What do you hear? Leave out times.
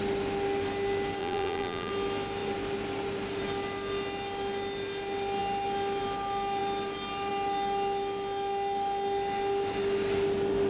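ATC CNC router spindle running with a steady high-pitched whine while its bit cuts grooves into a sheet of board.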